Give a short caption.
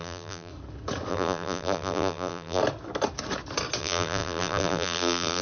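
A parcel's packaging being torn open and crinkled by hand, a busy run of irregular rustles and crackles.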